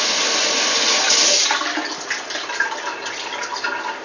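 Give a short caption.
Steel saucepan and plastic colander knocking and clattering in a stainless steel sink.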